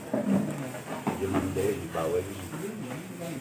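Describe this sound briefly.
People talking in untranscribed speech, with a few sharp clicks.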